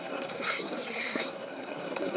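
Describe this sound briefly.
A bench drill press runs while a small twist drill bit bores a pilot hole into a metal rod clamped in a vise. The bit squeals high-pitched in the metal in stretches.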